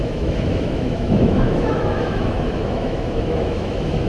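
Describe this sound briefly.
Ice rink ambience: a steady low rumble with faint, distant voices and scattered scrapes.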